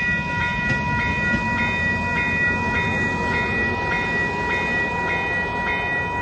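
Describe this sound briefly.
A passenger train's coaches rolling past a grade crossing.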